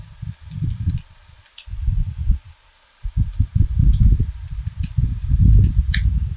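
Computer keyboard being typed on: irregular runs of dull low thumps with faint sharp key clicks, with a short pause about one and a half to two and a half seconds in.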